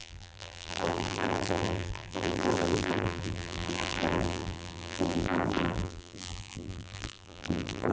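Rusty corrugated metal roofing sheets being lifted and flipped over on dry grass. Each lift gives a rattle and clunk of thin sheet metal, with dry grass and leaves rustling, several times, loudest about 8 seconds in.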